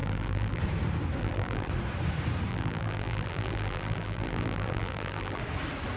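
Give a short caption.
Erupting lava vent spattering and fountaining, a steady deep rushing rumble with small swells in loudness, mixed with wind buffeting the microphone.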